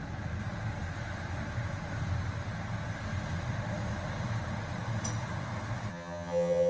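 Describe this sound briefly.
Narrow-gauge steam locomotive approaching unseen through a tunnel, a low rumble slowly growing louder.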